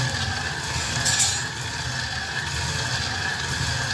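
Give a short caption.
A jato, a Nepali rotary stone hand quern, being turned by its wooden handle: the upper stone grinds steadily against the fixed lower stone as grain is milled between them.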